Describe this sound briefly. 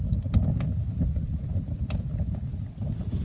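Wind rumbling on the microphone, with a few sharp clicks and ticks at irregular intervals.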